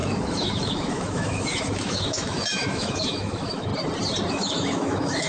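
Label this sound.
cow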